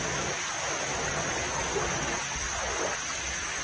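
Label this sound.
creek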